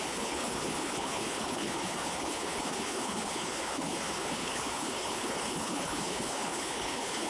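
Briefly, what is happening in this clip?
Steady rush of a shallow, fast-flowing stream, even and unbroken.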